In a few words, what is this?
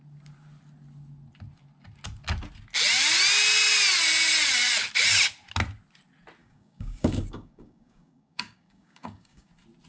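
cordless drill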